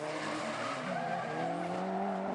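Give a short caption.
Drift car's engine held at high revs while its rear tyres squeal and skid as the car slides sideways through a corner.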